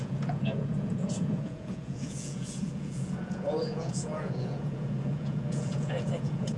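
Steady low hum of a crab boat's engine, heard inside the cabin under quiet, muffled speech.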